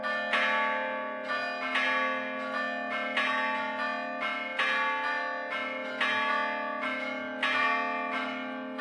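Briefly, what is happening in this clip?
Full peal of four church bells from the Gescher foundry, struck by hammers rather than swung. The strikes come thick and unevenly spaced, overlapping one another, each ringing on and fading before the next.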